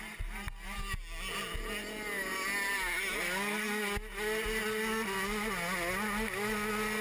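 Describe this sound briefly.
Suzuki 85cc two-stroke motocross bike engine at race pace, heard from on board, its pitch climbing over and over as the throttle is opened and falling away for corners and gear changes.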